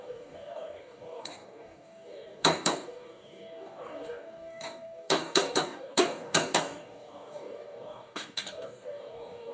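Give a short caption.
A spoon stirring rice in a metal pressure cooker pot, knocking and scraping against the sides in irregular clinks.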